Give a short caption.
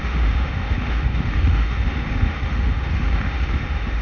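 Motorcycle ridden on the open road.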